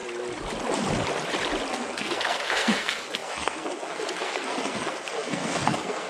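Stream water flowing steadily, an even rushing of the current.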